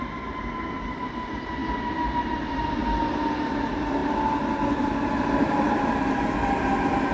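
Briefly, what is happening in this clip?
Electric train coming in, its motor whine slowly falling in pitch as it slows, over the rolling rumble of the wheels.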